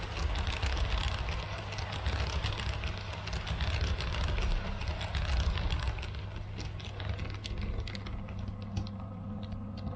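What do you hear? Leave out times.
NS double-deck model passenger train rolling into the station, its wheels clattering with rapid clicks over the rail joints and points.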